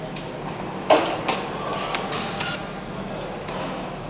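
Engine assembly-line workshop noise: scattered metal clicks and clanks over a steady low hum, with the loudest knock about a second in.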